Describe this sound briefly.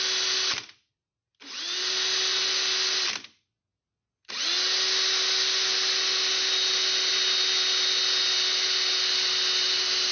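Cordless drill spinning a brass tap spindle held in its chuck against steel wool for polishing.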